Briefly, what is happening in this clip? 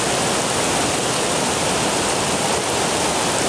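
Fast-flowing creek water rushing steadily: an even, unbroken wash of sound.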